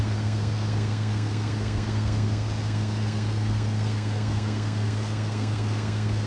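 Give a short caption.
Motorboat engine running at a steady cruising speed: a constant low drone under an even rushing hiss of water and air as the boat moves.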